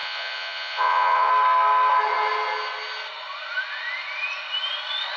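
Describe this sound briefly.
The onboard DCC sound decoder of an HO-scale NYC 4-6-4 Hudson model steam locomotive, playing through its small speaker.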